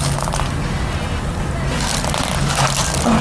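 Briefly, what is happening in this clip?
Soft rustling and crinkling of gloved hands rubbing over skin, clothing and the treatment-table cover during hands-on muscle work at the neck and shoulder, over a low steady hum.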